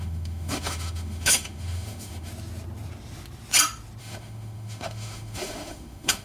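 Rag wiping and scrubbing the deck of a cast-iron Ford four-cylinder flathead engine block: several short, sharp scrubbing strokes with light metallic clinks, over a low steady hum that fades out about halfway through.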